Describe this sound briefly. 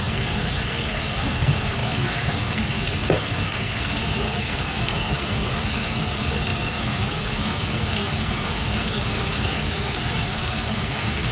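Sliced onions and celery sizzling steadily as they sauté in a frying pan, with a few sharp taps now and then.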